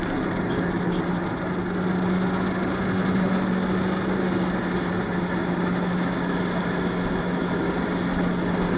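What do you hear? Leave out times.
Jet ski engine running steadily under load as it pumps water through the hose to a flyboard.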